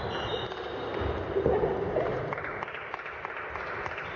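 Table tennis balls clicking off tables and bats, an irregular scattering of sharp knocks, with a background murmur of voices.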